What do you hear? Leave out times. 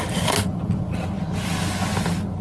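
Paper and packaging rustling and crinkling as a cardboard shipping box is unpacked by hand.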